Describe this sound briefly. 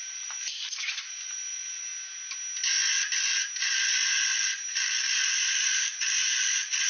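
Hollowing tool with a round cutter scraping out the inside of a spinning cedar blank on a wood lathe, in short repeated bursts of cutting.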